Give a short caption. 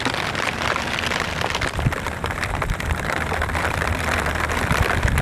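Rain falling steadily, a dense, irregular run of separate drop hits.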